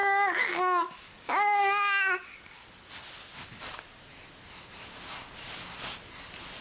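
An 11-week-old baby cooing: two drawn-out, high-pitched vowel sounds in the first couple of seconds.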